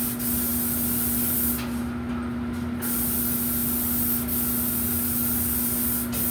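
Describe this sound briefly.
A rag wiping a metal lab hood panel, over a steady hum and constant air hiss.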